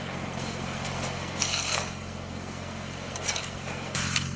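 Steel shovels scraping and digging into a pile of damp sand a few times as sandbags are filled, over the steady low hum of an idling engine.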